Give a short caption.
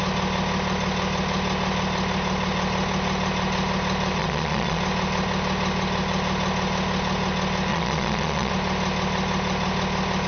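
An engine idling steadily: a constant hum with a strong low tone and higher overtones that does not change.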